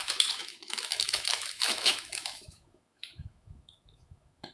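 Small clear plastic zip-lock bag crinkling and rustling in the hands as it is opened and a coin in a plastic capsule is drawn out; the crinkling stops about two and a half seconds in, leaving a few faint clicks of the capsule being handled.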